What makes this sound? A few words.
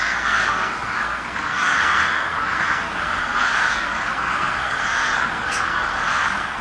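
crow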